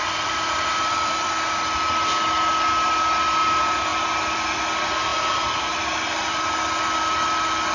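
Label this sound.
blower motor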